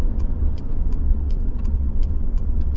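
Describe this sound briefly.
Car driving on the road, heard through its own onboard camera: a steady low engine and tyre rumble, the engine note rising and falling a few times.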